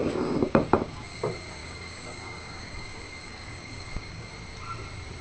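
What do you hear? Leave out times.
Hands scraping and gathering crushed peanuts on a stone grinding slab.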